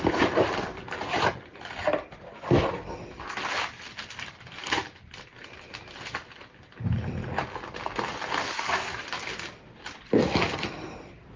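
Paper and plastic packaging rustling and crinkling in bursts as a cardboard box is unpacked and a plastic mailer bag is opened, with two sharp snaps, the louder one near the end.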